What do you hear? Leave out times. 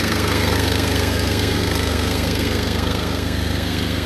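Stephill SSD6000 6 kVA generator's single-cylinder Yanmar diesel engine running steadily at constant speed, with a low, even drone.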